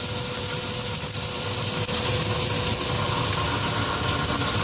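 Doenjang jjigae boiling in a stainless pot on a gas stove: a steady hiss with light crackling over a low rumble.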